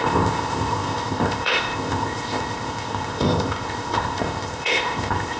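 Cooking on a gas stove: a steady sizzle, with four sharp taps about a second and a half apart.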